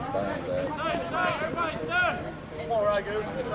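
Raised voices of softball players calling out across the field, strongest in the middle of the stretch, with a single sharp knock right at the end.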